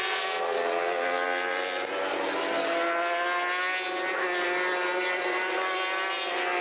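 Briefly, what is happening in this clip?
Several 1000 cc four-cylinder JSB1000 racing superbikes running at race speed through a corner, with more than one engine heard at once. Their engine notes climb in pitch as they accelerate out and overlap as the bikes follow one another past.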